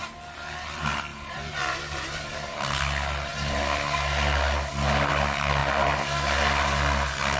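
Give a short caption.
Radio-controlled model helicopter flying aerobatics.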